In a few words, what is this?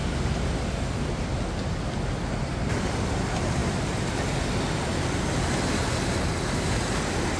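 river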